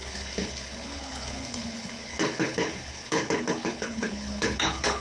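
A metal utensil stirring frying onions in an aluminium pot, scraping and knocking against the pot's sides and bottom, with the onions sizzling. One knock about half a second in, then from about halfway a quick run of sharp clacks.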